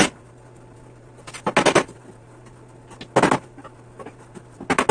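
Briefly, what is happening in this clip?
Small metal-headed hammer striking a wooden block laid on a bench back's top rail, driving the rail down onto its row of wooden spindles. Sharp taps come in ones, twos and threes.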